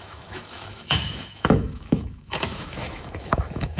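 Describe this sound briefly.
Hotel room door with a keycard lock being unlocked and opened: a series of sharp clicks and clunks from the lock, handle and latch as the door swings open.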